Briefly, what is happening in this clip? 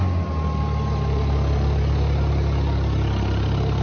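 Diesel engines of a Kubota MU5501 and a New Holland 3600 tractor running hard under heavy load in a tug-of-war pull.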